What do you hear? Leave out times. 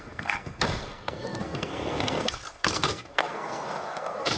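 Skateboard wheels rolling over wooden ramps, broken by several sharp clacks of the board striking the ramp and landing.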